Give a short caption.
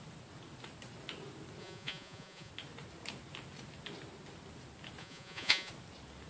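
Small scissors snipping off excess plastic mesh: a string of light, scattered snips and clicks.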